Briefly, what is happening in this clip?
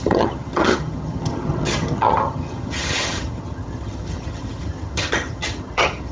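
Metal spoon clinking and scraping against a stainless steel mixing bowl as a salad is tossed.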